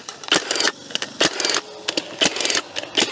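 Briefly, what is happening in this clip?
Milwaukee M18 FUEL FFUS cordless fencing stapler firing staples over stock-fence wire into wooden posts.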